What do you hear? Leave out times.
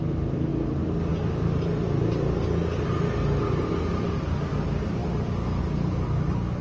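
Steady street traffic noise.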